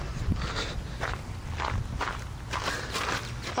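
Footsteps on gravel, about two steps a second, over a low steady rumble.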